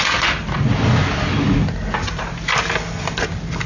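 Craft supplies being handled on a tabletop, likely a sheet of adhesive rhinestones being picked up: a cluster of short clicks and rustles at the start, and another click a little before three seconds in.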